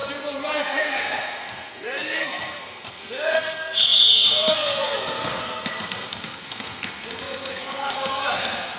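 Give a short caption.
Basketballs bouncing on a gym floor, with voices talking in the background of a large hall.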